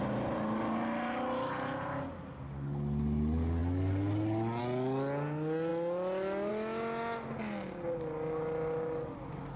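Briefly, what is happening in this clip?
Supercar engines accelerating hard, several cars in turn: each engine note climbs steeply in pitch, drops at an upshift and climbs again, with a steadier engine drone between the runs.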